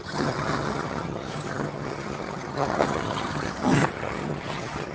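A collapsible rope bucket dropped into the sea to scoop water, splashing and sloshing against the rocks as it is hauled back up. A short falling voice sound comes about four seconds in.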